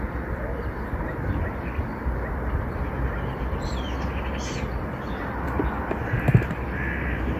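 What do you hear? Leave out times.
Birds calling.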